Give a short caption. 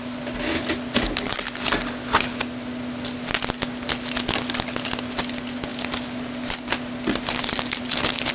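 Plastic Lego Technic curve conveyor parts clicking and clattering densely and irregularly over a steady low hum.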